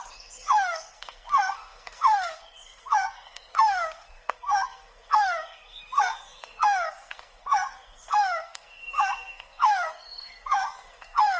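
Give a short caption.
Resplendent quetzal calling.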